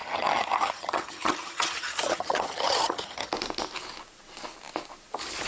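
Paper rustling and crinkling, with a few light clicks, as game rulebook booklets and a loose printed sheet are handled.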